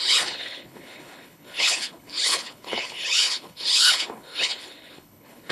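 The homemade hovercraft's two linked plywood rudders swung back and forth, giving about six short rasping strokes, each with a gliding pitch.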